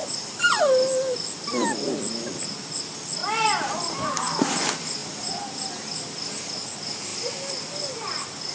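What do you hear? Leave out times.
Six-week-old standard poodle puppies whimpering and whining.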